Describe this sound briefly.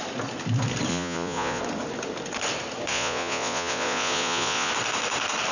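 Table tennis doubles rally: a ping-pong ball clicking off bats and the table in quick exchanges, with a few short rushing bursts of noise between the strokes.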